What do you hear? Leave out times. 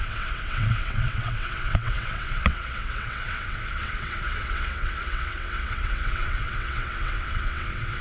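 Outboard motor pushing an inflatable boat at speed, a steady drone, with wind buffeting the microphone and water rushing past the hull.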